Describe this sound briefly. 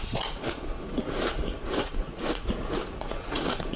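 Ice eating.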